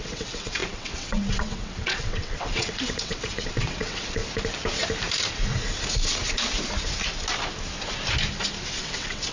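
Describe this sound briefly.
Paper ballot slips rustling and being handled, with scattered light taps and clicks.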